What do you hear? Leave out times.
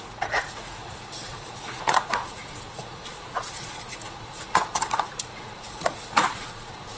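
Small model toy truck parts being handled on a workbench cutting mat.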